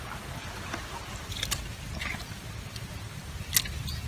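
Raw chicken pieces dropped from a tray into a pot of hot broth, making a few soft splashes and clicks over a low steady rumble; the sharpest sound comes near the end.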